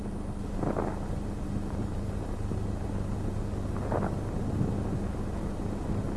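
Steady hiss and low hum of an old film soundtrack, with two brief faint sounds about half a second in and about three and a half seconds in.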